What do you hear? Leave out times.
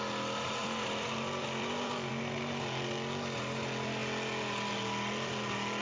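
Lifted mud-bogging trucks' engines running hard through a mud pit, holding a high steady pitch.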